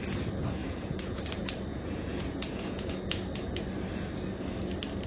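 Kitchen shears snipping as they trim a raw chicken leg: faint, scattered cutting clicks.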